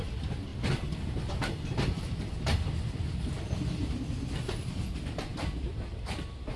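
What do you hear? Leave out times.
Two Indian Railways express trains running side by side, heard from aboard. There is a steady rumble of coach wheels on rail, with many sharp, irregular clacks as the wheels pass over rail joints and points near the station approach.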